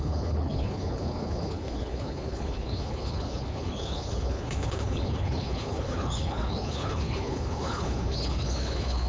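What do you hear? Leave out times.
Woodland ambience: birds calling in short chirps over a low, steady rumble.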